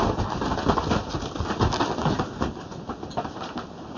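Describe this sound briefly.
Golden retriever puppies scampering and wrestling, their paws and claws pattering and scrabbling on a floor mat in quick irregular clicks and scuffs.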